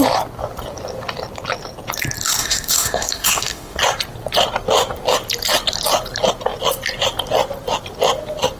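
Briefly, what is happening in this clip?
Close-up eating sounds of rice and fish curry: chewing with wet mouth smacks and many irregular short clicks, along with fingers squishing rice and curry on a foil-lined tray.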